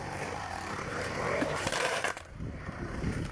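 Skateboard wheels rolling on the smooth concrete of a skatepark bowl as the rider carves, with a louder rush of noise about one and a half seconds in.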